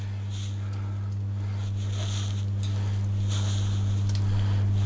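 Hands pressing and rolling raw pork spread with sage and onion stuffing on a cutting board, giving faint soft, wet squishing and handling sounds a few times. Underneath runs a steady low hum that slowly grows louder.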